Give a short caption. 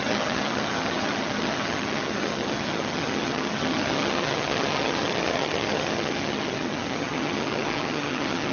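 VolkerRail on-track maintenance machine DR75503 running slowly along the platform line.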